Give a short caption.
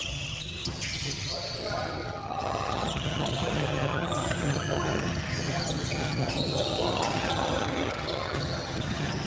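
A basketball dribbling and bouncing on a hardwood gym floor among players' indistinct shouts and calls, in an echoing gymnasium.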